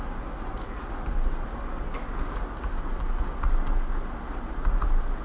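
Pen writing on a tablet: light scratching with scattered small taps and clicks, over a steady low electrical hum.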